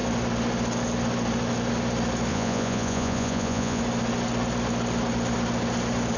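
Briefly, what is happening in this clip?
Heavy machinery engines running steadily: a constant loud drone with several unchanging low tones, from the loader holding the pipe and the engine-driven welding machines.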